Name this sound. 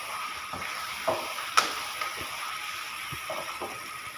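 simmering curry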